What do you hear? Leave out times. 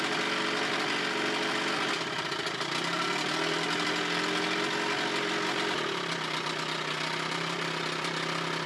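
2000 Johnson 25 hp two-stroke outboard running in a test barrel, its speed dipping and picking up again several times while it is being dialed in. It sneezes off and on, a sign of a lean mixture, and is proving difficult to dial in.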